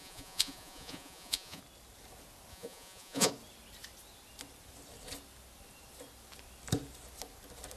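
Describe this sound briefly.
Small metal clicks and light scraping as the rusty parts of an old trench lighter are handled and a threaded tube is unscrewed.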